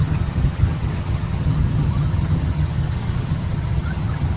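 Wind buffeting the microphone as a low rumble. Faint high chirps repeat about twice a second behind it, with a few short bird-like chirps near the end.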